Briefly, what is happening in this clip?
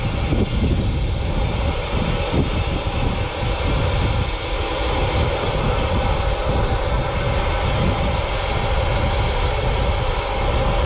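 Wind rushing and buffeting over the microphone during a fast road-bike descent: a loud, steady rumble with hiss.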